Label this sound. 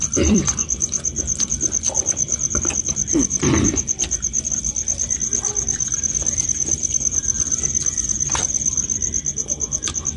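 cricket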